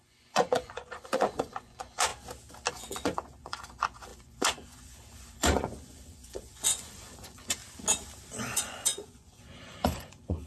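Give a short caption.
Irregular sharp clicks, taps and knocks of a chainsaw's plastic top cover and air filter being handled and pressed into place on a workbench. A few of the knocks are louder than the rest.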